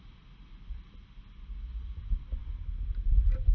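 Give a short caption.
Hailstones and rain pelting pavement and parked cars, a steady hiss.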